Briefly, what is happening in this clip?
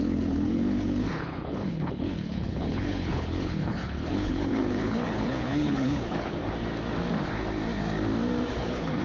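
Dirt bike engine heard from the rider's seat, revving up and falling back over and over as the rider accelerates and shifts along a trail.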